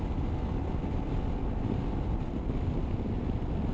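Honda ADV350 scooter's single-cylinder engine running at a steady highway cruise, under heavy wind rush over the microphone.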